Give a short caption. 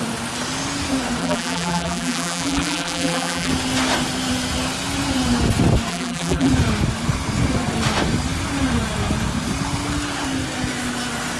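Concrete pump's engine running under load.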